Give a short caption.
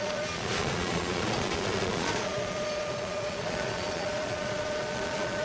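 CNC router spindle running with the bit cutting sheet material.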